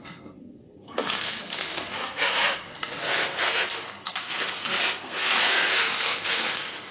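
Plastic bag crinkling and rustling against cardboard as a wrapped laptop is pulled out of its box: a dense run of small crackles that starts about half a second in.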